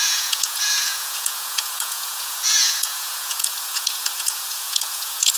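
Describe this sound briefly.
Great tit pecking at a seed on the feeder's wooden perch.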